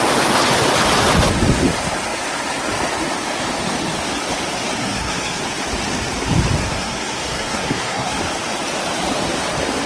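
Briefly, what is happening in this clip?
Muddy water rushing steadily through a breach in a drained beaver dam and down a ditch, with a few brief low thumps.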